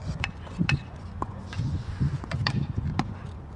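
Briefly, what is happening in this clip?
Tennis rally.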